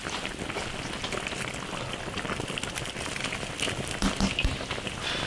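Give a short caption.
A wok of crucian carp stewing in a spicy sauce, bubbling and sizzling steadily.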